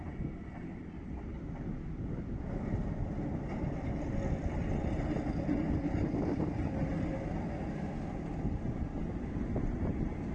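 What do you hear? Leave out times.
Vintage S-type tram motor car no. 1820 rolling past on curving track, its wheels running on the rails.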